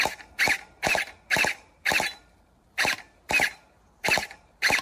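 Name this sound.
gel blaster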